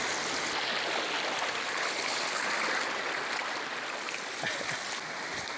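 Small mountain waterfall pouring into a rocky pool: a steady rush of water.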